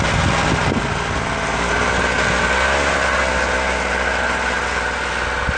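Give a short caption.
Snowmobile engine starting up and running with a fast, even putter.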